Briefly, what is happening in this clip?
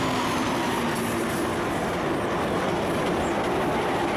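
Amtrak Cascades train passing, led by a WSDOT Siemens Charger diesel locomotive.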